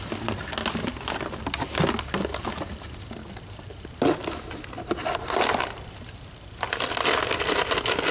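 Footsteps crunching through dry leaf litter and a plastic bucket lid being pried off, with two sharp snaps in the middle, the second the loudest, then a stretch of crinkling rustle.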